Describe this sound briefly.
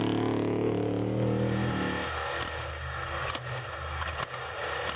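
Off-road race truck engine. First it is heard from inside the cab under a dense rattle and clatter from the rough ride.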